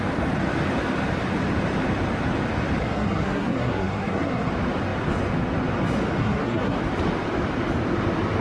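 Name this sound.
diesel train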